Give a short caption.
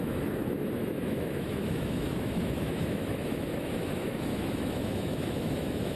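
Wind buffeting the camera's microphone in flight under a paraglider: a loud, steady rumble with no engine note.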